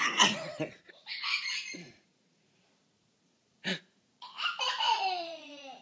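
Young child laughing in short bursts, then a quiet pause, a short sharp sound, and a longer peal of laughter about four and a half seconds in that falls in pitch.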